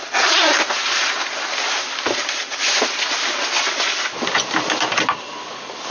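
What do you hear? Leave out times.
Metal kitchenware being handled: irregular clinks and knocks as mugs, a stainless drip kettle and utensils are picked up and set down.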